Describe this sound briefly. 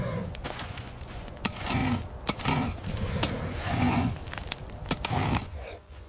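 Repeated effortful grunts and heavy breaths from a hominin, with sharp knocks as a wooden digging tool strikes hard, dry ground.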